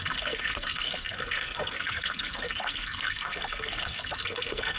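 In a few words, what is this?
water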